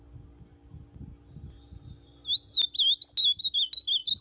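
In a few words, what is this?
grosbeak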